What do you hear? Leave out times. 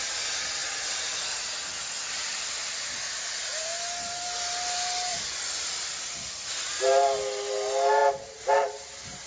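Steam locomotive 3526, a NSW 35 class 4-6-0, hissing steam steadily as it drifts slowly into the platform.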